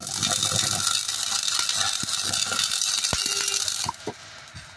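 Stick arc welding on the worn end of a diesel engine balancer weight: the arc crackles and sizzles steadily, starting under half a second in and stopping about four seconds in.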